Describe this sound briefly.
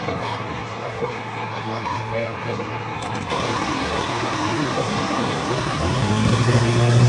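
A large diesel truck engine idling steadily, with faint voices far off.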